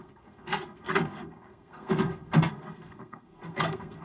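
Drawers of a Craftsman metal tool chest sliding open and shut with clatter from the contents, in about five short bursts, over a faint steady low hum.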